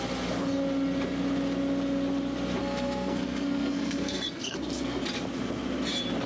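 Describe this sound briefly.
Volvo EC140 tracked excavator's diesel engine running steadily under working load as the hydraulics move the boom and arm.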